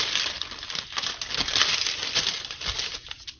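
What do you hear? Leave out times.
Continuous crinkling and rustling of wrapping material being handled.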